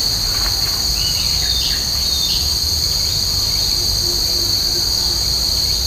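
Insects droning steadily in a high pitch, with a brief low knock at the very start.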